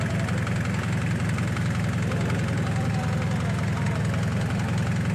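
An engine idling steadily, a constant low hum with no change in speed.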